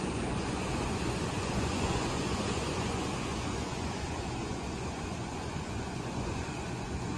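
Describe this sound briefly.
Rough sea surf breaking over shore rocks and sand: a continuous rush of whitewater that swells and eases slowly as the waves come in.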